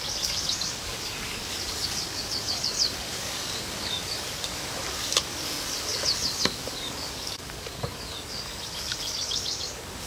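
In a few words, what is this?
outdoor ambience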